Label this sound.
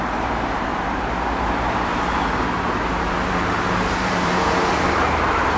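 road traffic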